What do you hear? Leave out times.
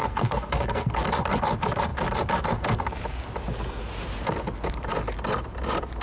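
Socket wrench on an extension bar clicking and knocking as 10 mm dashboard bolts are undone by feel.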